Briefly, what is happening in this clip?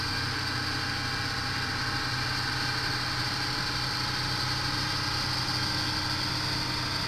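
Diesel engine of a BNSF work train with a rail crane car running steadily as the train rolls slowly past.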